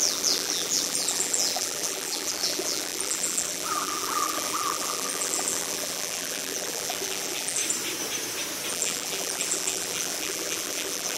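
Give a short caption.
Wild birds singing in bursts of short, rapid high chirps over a steady high-pitched insect drone.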